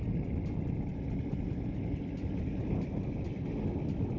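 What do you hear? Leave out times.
A motor vehicle engine idling, a steady low rumble.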